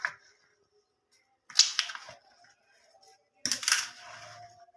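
Spoon scraping and knocking against a plastic bowl while chunks of fruit in cream are stirred, in three short bursts: one at the start, one about two seconds in, and a longer one about four seconds in.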